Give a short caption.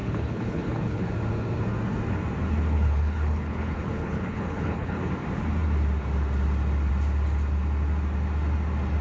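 City transit bus engine heard from inside the passenger cabin: idling steadily while the bus waits.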